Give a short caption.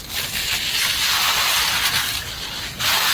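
Plastic bag rustling and crinkling as it is handled, in several bouts.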